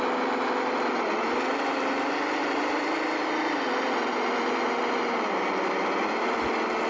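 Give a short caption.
Radio-controlled model heavy truck running, a steady engine-like drone whose pitch rises and dips slightly several times as the throttle changes.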